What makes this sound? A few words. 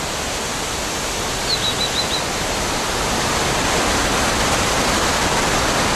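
ambient noise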